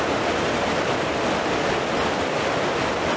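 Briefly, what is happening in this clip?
Steady rushing of white water pouring over a concrete fishway step at a river weir.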